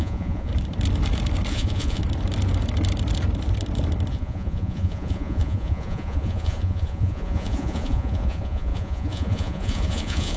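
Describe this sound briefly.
Car driving on a gravel road, heard from inside the cabin: a steady low rumble of engine and tyres on loose gravel, with scattered small clicks and rattles.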